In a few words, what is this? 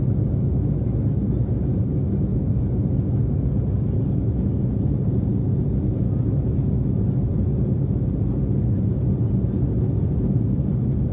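jet airliner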